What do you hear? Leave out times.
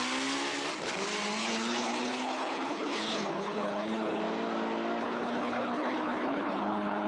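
Turbocharged, built R53 Mini Cooper S 1.6-litre four-cylinder engine at full throttle on a quarter-mile drag run.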